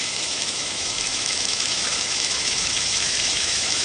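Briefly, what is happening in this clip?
Onions, green peas and green chillies sizzling in oil in an aluminium pressure cooker as a spoon stirs them.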